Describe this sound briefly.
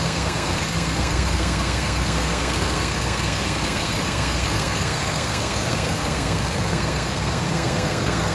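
2003 Ford F-150 FX4's V8 engine idling steadily with the hood open.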